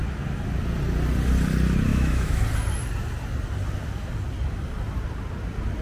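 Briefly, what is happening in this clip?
Street traffic.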